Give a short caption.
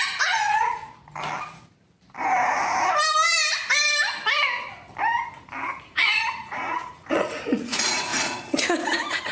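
Puppies whining and yipping.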